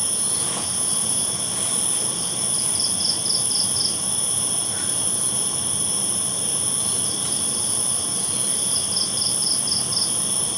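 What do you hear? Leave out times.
Night-time insect chorus: a steady, high-pitched continuous trill.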